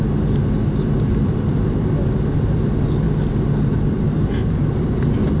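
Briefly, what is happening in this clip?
Steady cabin noise of an Airbus A330 in the climb, heard from a window seat over the wing: a constant engine drone and airflow rush, with a few faint clicks in the cabin.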